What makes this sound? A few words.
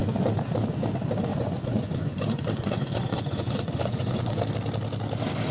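helicopter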